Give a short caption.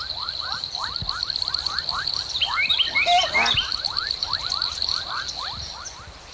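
Nature ambience of frogs calling in a rapid pulsing chorus over a steady high trill, with a few short bird chirps.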